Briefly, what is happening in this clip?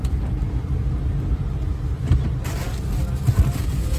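Steady low rumble of an airliner cabin's air-conditioning and systems noise.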